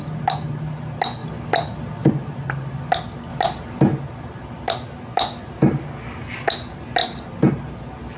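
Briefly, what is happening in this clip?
Steel open-end spanner clinking on the bolts of a refrigerant filter-drier housing's end cover as they are worked loose.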